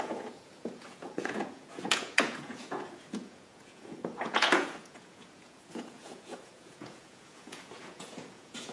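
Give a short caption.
Irregular light clicks, rustles and scrapes of hand work at a plastic generator housing, as a brass hose barb is screwed by hand onto a Teflon-taped fuel fitting.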